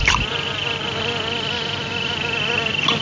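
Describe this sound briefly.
Insects trilling steadily in a high, even tone, with a few short sharp clicks.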